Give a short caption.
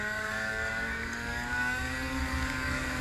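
Arctic Cat ZR 500 snowmobile engine running while riding along a trail, its pitch climbing and falling as the throttle and speed change. A steady high whine and a heavy low rumble run under it.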